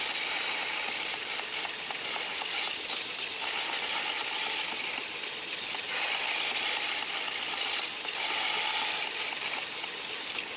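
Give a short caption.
Shopsmith-driven 6-inch belt sander running steadily with a fast, even tick.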